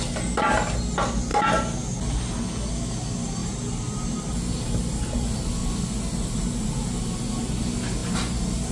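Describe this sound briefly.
A kitchen tap runs into an aluminium pot while rice is rinsed by hand.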